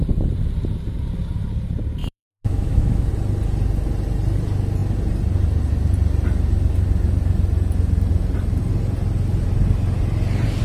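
Mahindra 575 DI tractor's four-cylinder diesel engine hauling a heavily loaded sugarcane trailer: a steady low rumble mixed with road noise. The sound cuts out briefly about two seconds in. Near the end an oncoming car swishes past.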